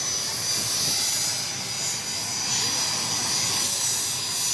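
Military jet engine running on the ground, a loud steady rush with a high whine over it.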